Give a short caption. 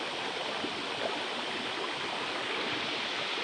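Shallow, fast river rushing over rocks.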